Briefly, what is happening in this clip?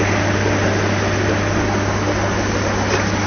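Steady low hum with an even hiss over it, unchanging throughout: aquarium equipment such as an air pump and filter running.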